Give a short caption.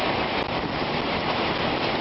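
Steady, loud roar of a large tornado passing close by, a train-like rumble of wind with gusts buffeting the microphone. A few sharp ticks stand out from the roar.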